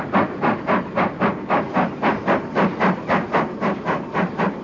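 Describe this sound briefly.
Steam locomotive working a heavy goods train.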